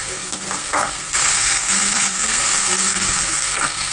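Chopped onions sizzling in hot oil in a stainless steel kadai as they fry toward golden brown, stirred with a perforated metal ladle that clicks and scrapes against the pan a few times. The sizzle grows louder a little over a second in.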